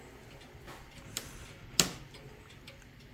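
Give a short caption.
Oak-cased 1920s wall pendulum clock ticking steadily.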